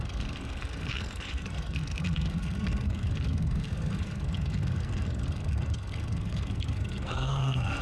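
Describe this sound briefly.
Bicycle riding along a concrete path: a steady low rumble of tyres and wind on the microphone, with scattered light clicks and rattles.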